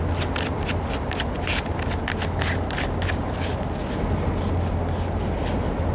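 Gloved hands handling a spinning reel on a fishing rod: a quick run of small clicks and rustles that thins out about halfway through.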